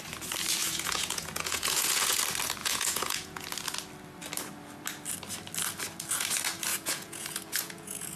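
Foil coffee bean bag crinkling as it is handled, loudest about two seconds in, then scissors snipping through the top of the bag in short, scattered cuts.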